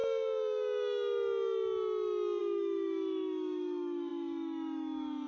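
Federal Signal Modulator 8032B outdoor warning siren winding down after the signal is cancelled. It is loud, and its pitch slides steadily lower.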